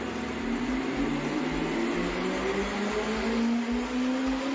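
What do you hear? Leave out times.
Turbocharged BMW N62B44 4.4-litre V8 in a full-throttle pull on a chassis dyno, its pitch rising steadily as the revs climb from under 2,000 to about 4,000 rpm and boost begins to build.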